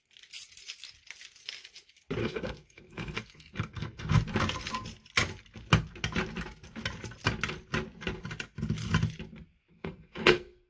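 A ring of keys jangling and clicking as a reset key is worked in the lock of a fire alarm pull station: a dense metallic clatter through the middle, with a few sharper clicks near the end.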